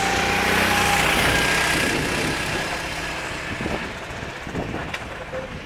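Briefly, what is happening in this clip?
Sodi RT8 rental kart's four-stroke engine passing by on the wet track.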